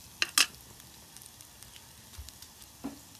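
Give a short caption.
Garlic and breaded sardine pieces sizzling in margarine in a metal wok, with a metal ladle scraping and knocking against the wok as they are stirred. The knocks are sharp and irregular.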